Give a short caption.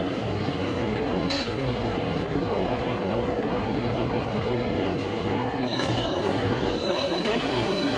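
Taipei MRT metro train running, with a steady loud rumble of the car and its wheels on the track.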